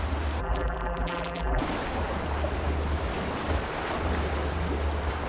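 Calm sea washing steadily against a rocky shore, an even hiss of water with no single breaking wave standing out. Low wind rumble on the microphone comes and goes underneath.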